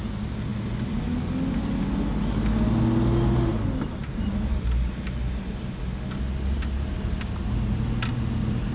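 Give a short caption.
Toyota four-wheel drive's engine and drivetrain heard from inside the cab while driving on sand, starting after a brief silence.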